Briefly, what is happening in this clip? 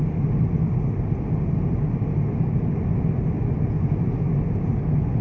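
Steady in-flight cabin noise of an Airbus A350-900: an even, low rush of airflow and engine noise.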